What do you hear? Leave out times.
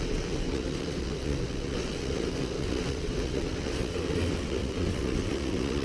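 Steady rushing of creek water, with wind on the microphone, as a loud even noise.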